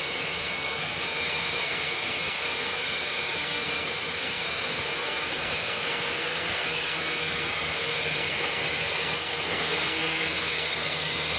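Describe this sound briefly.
Handheld angle grinder grinding the surface of a truck suspension trunnion shaft spinning in a lathe, a loud steady grinding.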